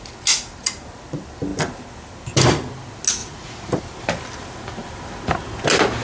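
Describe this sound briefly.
Metal parts of a Harley 4-speed transmission lid and shifter clinking and clicking as they are handled on a workbench: about a dozen sharp knocks at irregular intervals.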